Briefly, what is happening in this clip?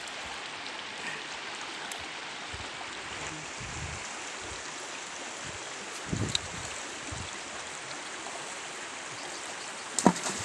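Shallow river running steadily over rocks.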